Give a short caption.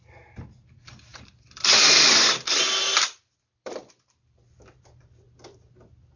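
Cordless drill with a tapered bit boring a pilot hole into a wooden corner block.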